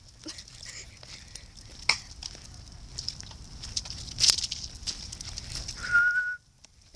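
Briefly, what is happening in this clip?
Rumble of wind and handling noise on a hand-held camera microphone while walking, with scattered small clicks.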